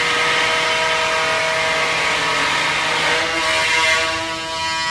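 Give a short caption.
A loud, steady mechanical drone carrying a whine of several steady tones.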